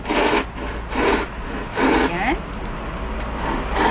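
Repeated rasping, scraping strokes, a few a second, dying down to a lull past the middle and starting again near the end.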